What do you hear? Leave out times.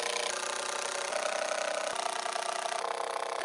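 Cordless impact driver driving a screw into a wooden framing board: the motor spins up quietly.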